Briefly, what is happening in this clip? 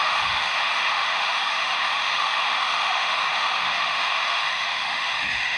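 A large audience applauding.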